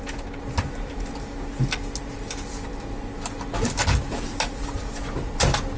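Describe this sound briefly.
Scattered clicks, taps and knocks of a screwdriver and gloved hands working on an opened projector's plastic chassis and circuit board.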